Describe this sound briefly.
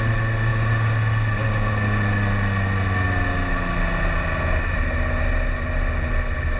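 2012 BMW K1300S HP's inline-four engine under way.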